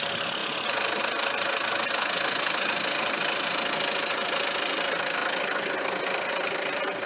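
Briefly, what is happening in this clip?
Diesel engine of a Belarus wheeled tractor with a front loader, running steadily.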